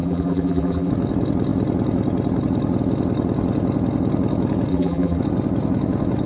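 A vehicle engine idling steadily close by, an even low running sound that doesn't change.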